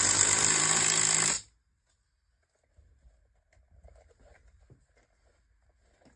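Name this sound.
impact driver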